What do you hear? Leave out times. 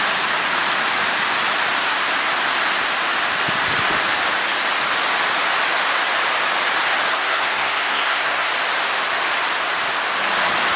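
Heavy tropical downpour falling steadily and loudly, its hiss drowning out the storm's thunder.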